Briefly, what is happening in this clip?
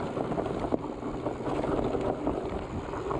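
Fat bike rolling fast down a dirt forest trail: tyre noise on the ground, wind noise on the camera microphone, and short rattles and knocks as the bike goes over bumps.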